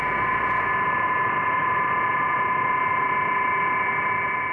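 Shortwave receiver audio from the 20-metre PSK31 frequencies: steady band hiss with several PSK31 signals heard as steady tones layered on top. It begins to fade out right at the end.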